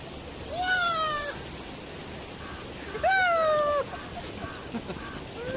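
A man's two long, high-pitched whoops of excitement while sliding down a snow slope: the first comes about half a second in, and a louder one comes in the middle. A shorter, fainter cry follows near the end.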